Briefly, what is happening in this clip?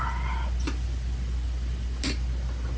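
Handling noise from small parts: a few light clicks and taps of a metal clip, metal straw and plastic spoon against a wooden box, spread out irregularly.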